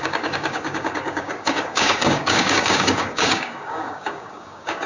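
Manual typewriter being typed on fast, its keys clacking at about ten strokes a second. The loudest strikes come around the middle, and the typing thins to a few single clicks near the end.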